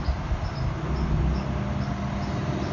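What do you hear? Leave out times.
Steady low hum from the grid-dip oscillator's old mains power-supply transformer.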